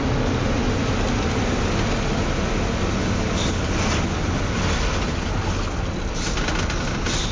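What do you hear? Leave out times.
Ashok Leyland tourist bus's diesel engine running under way, heard from the driver's cab.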